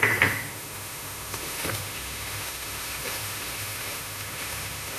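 Onions, green chillies and freshly added chopped tomatoes sizzling steadily in hot oil in a pan. A slotted spatula scrapes through them a few times as they are stirred.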